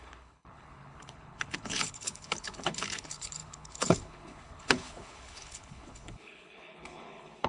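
Car keys jangling in a hand as a series of small metallic clicks, followed by two loud sharp knocks about a second apart from the car's door or lock.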